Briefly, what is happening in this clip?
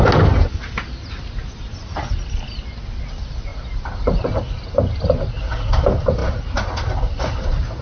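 Corrugated roofing sheet being pushed up and slid into place on a barn roof frame.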